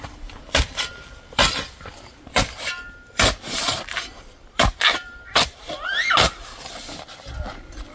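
A series of sharp knocks, about eight, coming roughly once a second and sometimes faster, a few followed by a short ringing tone. A brief rising squeak comes about five and a half seconds in.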